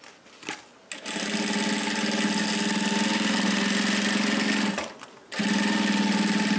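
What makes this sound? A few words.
sewing machine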